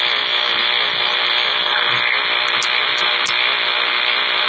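AM radio static: a steady hiss with a constant low hum, from a RadioShack portable radio tuned to 1410 kHz on the AM band.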